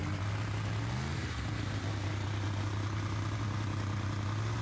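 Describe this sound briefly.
Car engine idling loudly at a steady low pitch.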